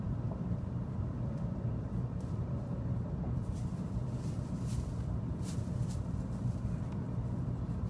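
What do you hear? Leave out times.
Steady low hum inside a Shinkansen car standing at a station platform, with a few faint ticks.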